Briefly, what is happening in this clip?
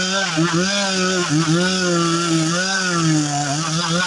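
Two-stroke chainsaw running under load, ripping lengthwise through a log. The engine pitch wavers constantly as the chain bites.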